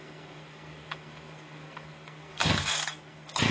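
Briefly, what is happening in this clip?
Husqvarna 365 two-stroke chainsaw being pull-started.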